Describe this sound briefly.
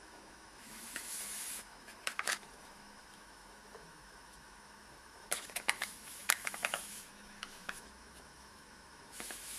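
Close-up rustling and tearing of paper stick packets of hot chocolate powder, with small taps as powder and marshmallows go into chocolate half-shells, in scattered bursts.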